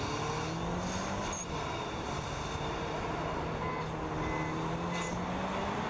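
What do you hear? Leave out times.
Heavy wind and road noise buffeting a car-mounted camera, over the engine notes of tuned turbocharged cars accelerating hard side by side.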